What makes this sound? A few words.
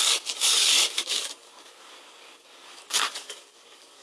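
paper rustling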